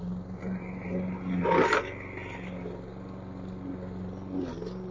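A 201cc self-propelled walk-behind lawn mower engine running steadily under load while cutting through thick brush. About two seconds in, a loud crashing whack as the blade chops into woody brush and sticks, then a lighter knock near the end.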